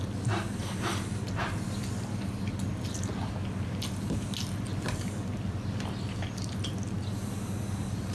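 Fingers mixing rice with fried papaya on a steel plate, with soft squishing and chewing. A few sharp clicks stand out, the loudest two close together about four seconds in, over a steady low hum.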